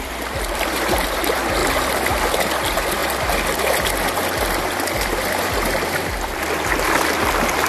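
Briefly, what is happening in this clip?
Shallow rocky stream flowing over stones, a steady rush and burble of water running through small riffles.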